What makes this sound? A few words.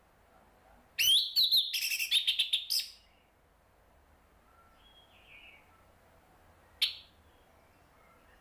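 thrush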